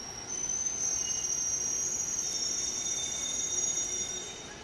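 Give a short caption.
SMRT C830 Alstom Metropolis metro train arriving at a station platform.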